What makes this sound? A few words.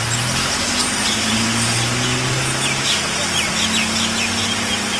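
traffic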